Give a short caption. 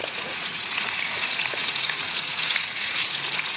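Fish frying in hot oil in a pan.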